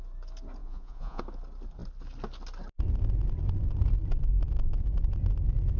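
Road and engine noise of a moving car heard from inside the cabin through a dashcam microphone, with scattered light clicks. About two and a half seconds in, a cut brings a much louder, heavier steady rumble of another car driving.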